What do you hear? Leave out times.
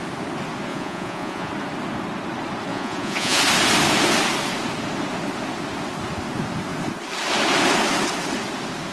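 Small waves breaking and washing up a sandy beach.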